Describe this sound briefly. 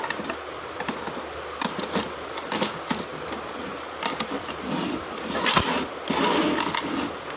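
Plastic toy track pieces being handled and fitted together: irregular clicks, rattles and scrapes of hard plastic.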